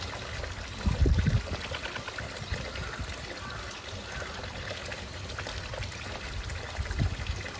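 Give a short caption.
Thin falling streams of water from a hot-spring spout bath splashing steadily into the pool. A few brief low rumbles break in.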